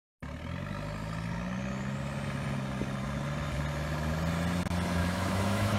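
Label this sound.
boat engine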